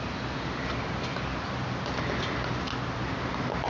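Lucas clear plastic distributor cap being fitted back onto the distributor: a few light ticks, then a quick cluster of sharp plastic clicks near the end as it is seated and clipped on. A faint steady low hum runs underneath.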